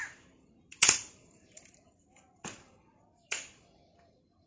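Three sharp cracks of green wood being split and broken apart by hand for firewood: the loudest about a second in, then two more roughly a second and a half and a second apart.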